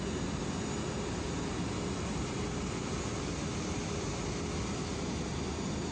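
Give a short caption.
Airbus A380's four Rolls-Royce Trent 900 turbofans running at taxi power: a steady jet rush with a high whine and a low steady hum.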